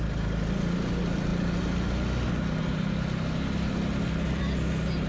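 A vehicle's engine running steadily as it drives along a dirt road: a low, even drone.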